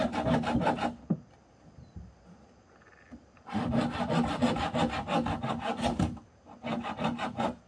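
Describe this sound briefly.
A hand tool worked back and forth on bamboo in rapid rasping strokes. It comes in about six bursts.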